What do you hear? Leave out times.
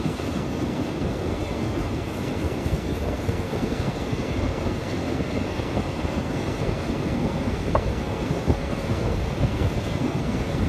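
Diesel-hauled passenger train moving off from a station and gathering speed, heard from a carriage window: a steady rumble of the coaches and wheels on the rails that grows gradually louder.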